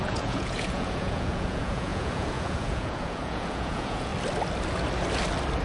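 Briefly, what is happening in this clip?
Ocean surf washing steadily with wind buffeting the microphone, an even rush of noise.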